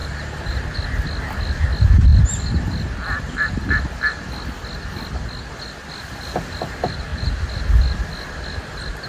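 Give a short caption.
Night insects chirping in a steady, fast pulse.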